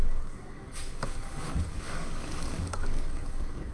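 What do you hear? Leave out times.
Handling noise from a large drawing board being shifted and propped up.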